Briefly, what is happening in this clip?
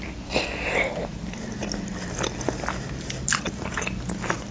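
A person biting into a khinkali (Georgian dumpling) and chewing it, with scattered small mouth clicks.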